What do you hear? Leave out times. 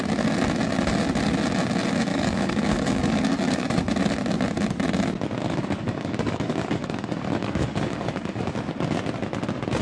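Fireworks finale barrage: many aerial shells bursting at once, their reports merging into one continuous loud rumble.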